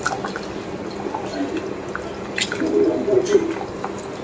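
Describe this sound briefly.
Tamarind water dripping and trickling off a hand into a steel pot of curry as the last of it is poured in.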